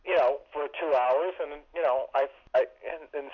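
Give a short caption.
A person talking continuously with short pauses. The voice sounds thin and narrow, as if carried over a phone or call line.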